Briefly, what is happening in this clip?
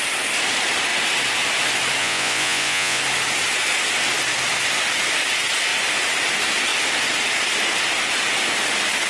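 Heavy rain pouring down on a city street and its surroundings, a dense, steady hiss of a downpour.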